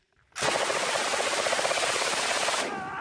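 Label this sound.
machine gun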